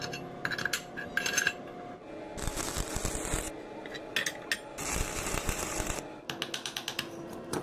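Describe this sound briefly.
Steel parts scraping and clinking against each other as a vise jaw is slid back and forth along its slotted steel channel.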